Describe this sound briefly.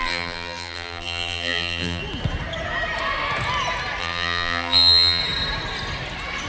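Indoor volleyball match sounds in a large gym: players' calls and shouts, shoe squeaks on the wooden court and the thud of the ball.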